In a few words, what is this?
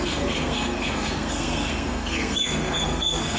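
animal chirps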